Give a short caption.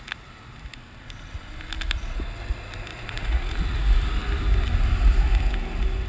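Wind rumbling on a bicycle-mounted camera's microphone as the bike rides along a street, with car traffic passing close by and a few sharp knocks from the bike.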